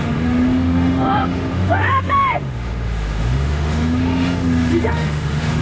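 Jet ski engine running steadily under way, with water spray and wind rushing. Voices call out over it a few times.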